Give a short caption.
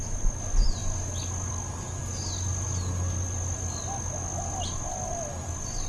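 Steady high-pitched insect chorus of trilling crickets, with repeated short downward-sliding bird chirps over it and a steady low hum underneath.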